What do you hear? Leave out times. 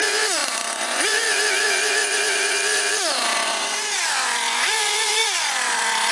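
Two-stroke chainsaw cutting into a log.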